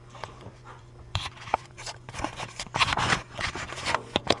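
Irregular scraping, rubbing and light clicking as hands work inside an open dryer cabinet against its sheet-metal panels and drum. It starts about a second in and comes in quick, uneven bursts.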